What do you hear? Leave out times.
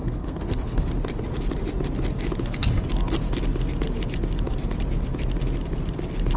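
A pen writing on paper: steady scratching with many small ticks of the tip on the sheet.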